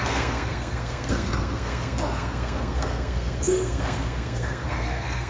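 Children scooting across a hard floor on their hands and bottoms, feet held up, giving irregular soft thumps and scuffs with a few brief high squeaks.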